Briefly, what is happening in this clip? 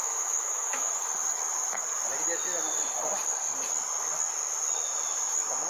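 Steady, high-pitched drone of a rain-forest insect chorus.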